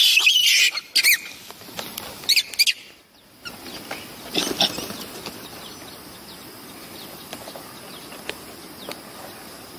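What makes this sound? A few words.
monkey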